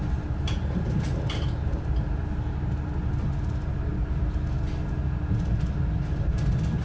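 Diesel railcar running along the track, heard from inside the train: a steady low engine and wheel rumble with a faint steady hum. There are two sharp clacks about a half and one seconds in.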